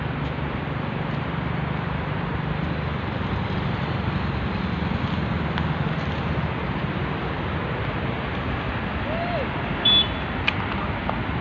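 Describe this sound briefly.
Steady outdoor background noise, a low rumble under an even hiss, like distant traffic.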